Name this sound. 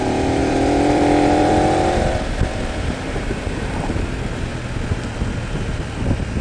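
motorcycle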